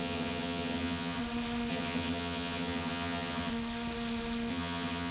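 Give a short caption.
Quadcopter drone's electric motors and propellers running with a steady pitched hum, picked up by its onboard camera.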